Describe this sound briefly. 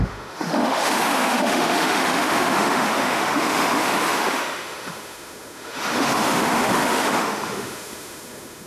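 Sea surf washing onto a beach, coming in two swells.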